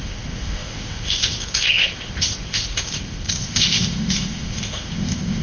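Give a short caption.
Thick slime squeezed out of small plastic bags into a glass bowl: sticky squelches and many short, irregular crackles as the slime and air pockets push out through the bag's opening.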